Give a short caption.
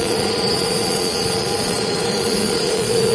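CNC router machining ABS plastic sheet, with its spindle and dust extraction running: a loud, steady whine of several held tones over a hiss.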